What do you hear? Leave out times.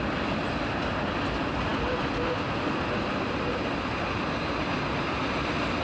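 Freight cars of a long manifest train rolling past: tank cars and covered hoppers, with a steady, loud noise of steel wheels running on the rails.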